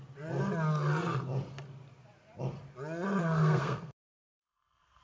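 Lioness roaring: two long calls, each rising and then falling in pitch. The sound cuts off abruptly a little after four seconds in.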